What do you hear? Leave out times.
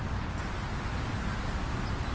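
Geese honking among other waterfowl calls over a steady low background rumble, with short high chirps scattered throughout.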